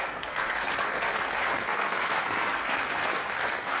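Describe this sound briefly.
Audience applauding.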